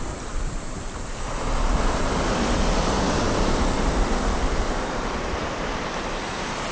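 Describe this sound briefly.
Surf washing on the beach, with wind buffeting the microphone in gusts and a thin steady high tone above.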